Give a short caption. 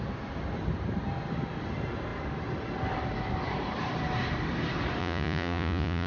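Boeing 777-200ER jet climbing out overhead: a low engine rumble with a thin whine that falls slowly in pitch as the aircraft nears and passes, mixed with street traffic noise.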